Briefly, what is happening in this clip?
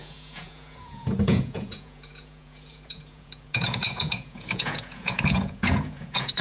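Metal spanner working on the nut of a brass compression fitting on a water pipe, clicking and scraping metal on metal. A couple of knocks come early.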